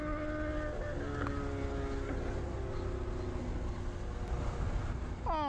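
Motorcycle engine running at a steady cruise, heard from the rider's seat under heavy wind noise on the microphone. The engine note drops slightly about a second in and fades under the wind by the middle.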